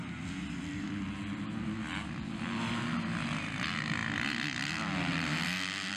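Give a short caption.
Motocross dirt bikes racing on a dirt track, their engines revving up and down as the riders work the throttle through the turns, with more than one bike heard at once.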